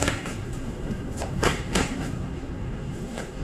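A deck of oracle cards being shuffled by hand: faint, a handful of short, crisp card snaps at irregular intervals.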